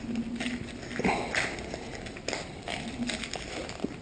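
Small plastic packet of fishing swivels being handled and opened: a few sharp crinkles and clicks of plastic and metal, the loudest about one and a half seconds in.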